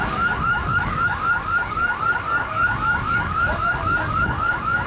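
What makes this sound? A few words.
car alarm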